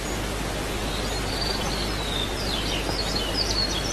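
Small songbird singing: a run of quick, high chirps and sweeping notes starting about a second in, over a faint steady background hiss.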